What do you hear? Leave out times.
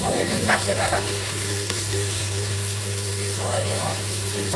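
Shredded cabbage, green peppers and fried pork sizzling in a frying pan while a wooden spatula stirs and turns them. A few brief warbling pitched sounds come and go over the sizzle.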